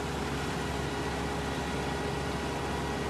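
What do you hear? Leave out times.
Kubota ER448 combine harvester's diesel engine and machinery running steadily at a constant speed, with a few steady whining tones over the engine note.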